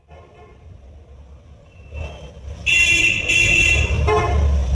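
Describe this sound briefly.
Vehicle horns honking in several loud blasts over a low traffic rumble.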